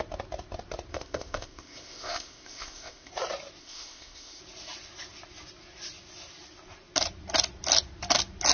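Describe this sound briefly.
Long fingernails tapping and scratching on a fuzzy plush notebook cover and flicking through its paper pages.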